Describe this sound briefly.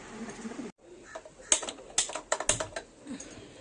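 Handling taps on a cutting board.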